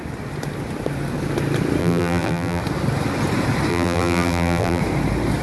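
Street ambience with motor vehicle engines running steadily, a low hum under a dense noise, and a few sharp clicks.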